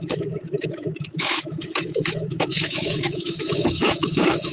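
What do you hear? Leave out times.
A few sharp metallic clicks and knocks of hand tools.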